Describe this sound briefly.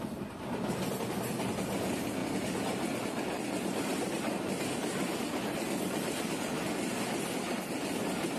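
Diesel-hauled passenger train passing close by, its coaches running past with a steady rumble and the clickety-clack of wheels over rail joints.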